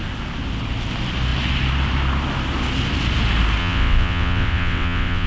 Sound effects > Vehicles
Car00082464CarMultiplePassing
automobile, car, drive, field-recording, rainy, vehicle